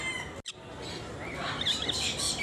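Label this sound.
parrot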